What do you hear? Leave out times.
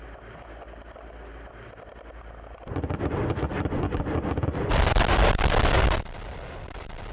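BM-21 Grad multiple rocket launcher firing a salvo of 122 mm rockets.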